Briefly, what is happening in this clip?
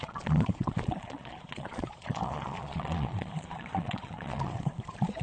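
Muffled water sloshing and gurgling around a camera held underwater, with irregular low pulsing rumbles.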